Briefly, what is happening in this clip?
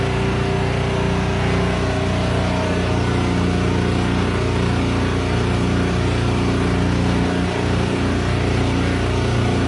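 Small motorboat's engine running steadily under way, with hiss from wind and water.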